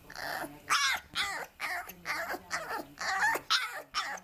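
Puppy yipping and howling in a quick run of short calls, each bending up and down in pitch, about two to three a second, starting about a second in.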